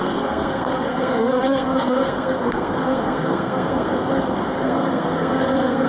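Honeybees buzzing over an open Warré hive, a steady hum that swells and wavers briefly about one and a half seconds in. Two light clicks sound, about one and three seconds in.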